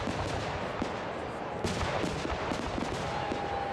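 Aerial fireworks shells bursting in quick succession, a run of sharp bangs and crackling reports with one louder bang about one and a half seconds in. A steady whistle-like tone begins near the end.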